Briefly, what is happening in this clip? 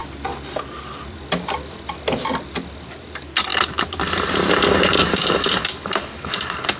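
Irregular light clicks and rubbing from hands handling a domestic sewing machine as two threads are drawn together through its thread guides.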